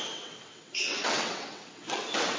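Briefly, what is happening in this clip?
Squash rally.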